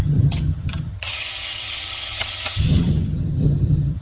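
Cordless electric screwdriver running in two bursts, about a second and a second and a half long, with a lighter whir between them, as it drives out screws from a laptop's bottom case.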